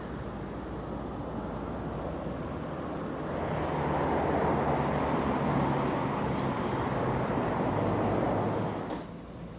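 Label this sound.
excavator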